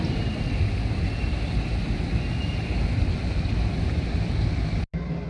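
Steady rush and splash of water falling down an artificial rock waterfall, with a low rumble under it. It cuts off abruptly near the end and gives way to a steady low hum.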